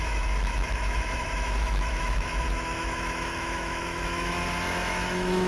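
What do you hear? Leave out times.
Skip Barber formula race car's four-cylinder engine running hard on track.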